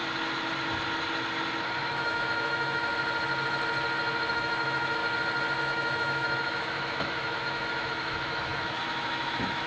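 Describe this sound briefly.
Metal clicks and knocks as a workpiece is clamped in a metal lathe's three-jaw chuck.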